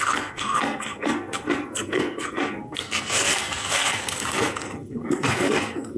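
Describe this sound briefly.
Close-up crunching of pure white shaved ice being bitten and chewed, many small sharp crunches in quick succession.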